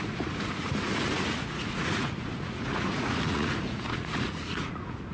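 Nylon tent rain fly rustling in a run of loud bursts as it is lifted and pulled over a dome tent, dying down about four and a half seconds in.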